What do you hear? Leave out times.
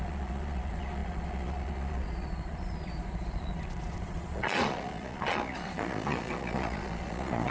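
Hitachi tracked excavator's diesel engine running steadily while it pushes rubber trees over, with clusters of sharp knocks and cracks from the bucket and breaking wood, and some metallic squeals in between.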